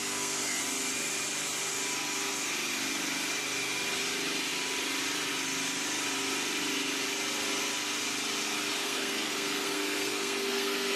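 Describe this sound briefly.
Stone polishing machine running steadily: an even motor hum with a constant hiss over it.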